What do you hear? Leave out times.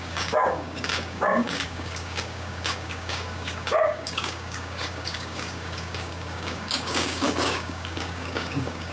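A dog giving short yips and barks at irregular intervals, a dozen or so in all, over the sounds of people chewing.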